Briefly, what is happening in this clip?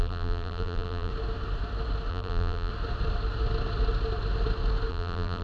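Vehicle under way: a steady engine drone and road rumble with a constant hum, unchanging throughout.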